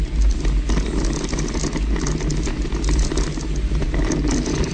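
Steady low rumble of wind buffeting the microphone of a camera on a moving bicycle, mixed with tyre and road noise.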